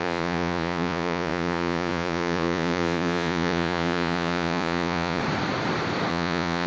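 A big mountain stream rushing over rocks in whitewater, a steady, even rush of water.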